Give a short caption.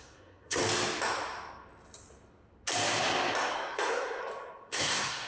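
Brake on a Charpy impact testing machine's swinging pendulum being applied.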